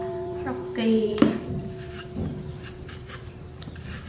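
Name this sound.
metal bowl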